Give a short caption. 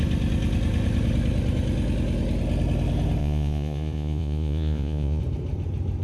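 Chevrolet Impala SS's 5.3-litre LS4 V8 running at low revs with a steady low rumble and even pulse as the car pulls slowly away.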